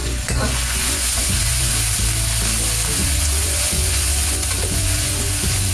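Stir-fry sizzling in hot oil in an iron wok while a metal spatula stirs and turns the pieces. There is a steady sizzle that gets louder about half a second in, with a sharp spatula scrape or knock on the wok at that point.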